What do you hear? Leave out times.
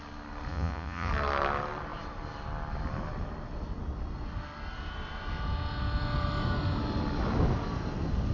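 Align T-Rex 600 electric RC helicopter in flight: the rotor and brushless motor whine rises and falls in pitch over and over as it manoeuvres and passes, with wind rumbling on the microphone.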